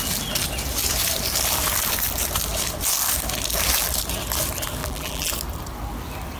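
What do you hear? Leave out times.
A small black-and-white dog panting with its tongue out, with scattered rustles and knocks of handling as it is petted.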